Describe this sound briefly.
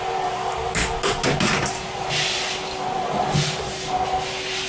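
Steady hum of a desktop 3D printer's small cooling fan.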